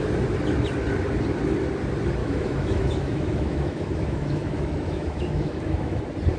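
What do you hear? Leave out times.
Steady low mechanical rumble, like distant traffic or a passing train.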